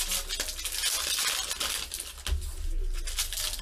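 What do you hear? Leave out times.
Foil trading-card pack wrappers crinkling and tearing as they are handled and ripped open, in quick irregular crackles. A couple of dull low bumps of hands or packs against the table.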